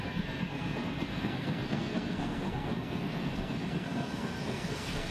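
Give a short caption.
Freight train passing close by: the clatter and rumble of boxcar, flatcar and tank car wheels rolling over the rails.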